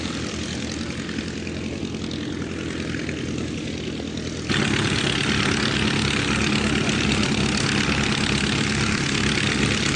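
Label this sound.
aircraft engine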